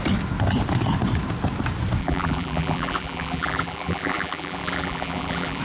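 A horse's hooves striking the sand footing of a riding arena as it jumps and canters, a steady beat of hoofbeats. From about halfway, a rhythmic blowing comes in time with the strides.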